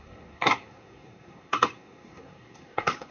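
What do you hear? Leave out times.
Metal food cans being set down one at a time on a granite countertop.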